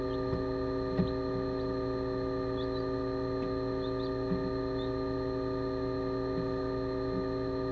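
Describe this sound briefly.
Steady electric hum of an incubator.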